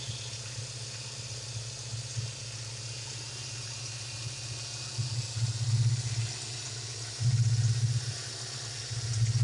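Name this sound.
car engine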